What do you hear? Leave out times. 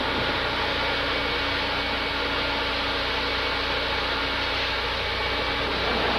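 A hose vacuum cleaner running with a steady hum and whine.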